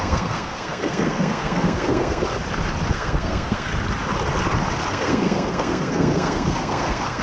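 Wind buffeting the microphone over the rushing wash of the sea along a moving sailboat's hull, a steady, loud noise that swells and eases.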